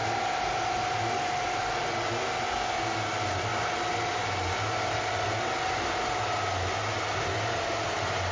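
A steady rush of air from a large rolling-road cooling fan, mixed with a steady mechanical hum. One high tone in it slowly drops a little in pitch.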